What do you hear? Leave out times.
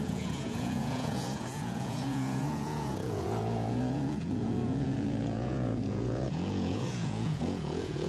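Dirt bike engines revving up and down as several enduro bikes accelerate past close by, their pitch rising and falling again and again without a break.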